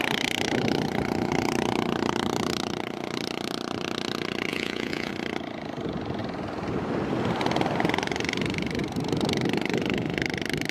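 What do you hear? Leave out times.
Outboard motor of a small fishing boat running as the boat rides the surf in to the beach.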